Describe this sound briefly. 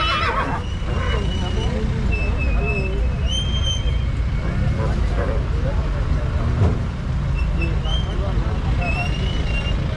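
Open-air horse-market ambience with a steady low rumble and distant voices.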